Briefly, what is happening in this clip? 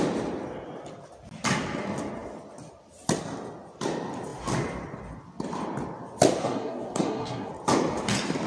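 Tennis rally.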